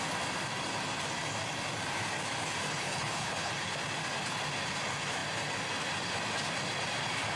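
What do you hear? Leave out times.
Freight train of tank cars and boxcars rolling past: steady, loud noise of steel wheels running on the rails, without a break.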